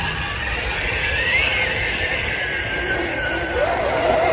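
Electric winch on a 1/10 scale RC crawler whining steadily as it reels in its line and pulls the truck up a rock ledge. The whine wavers slightly in pitch.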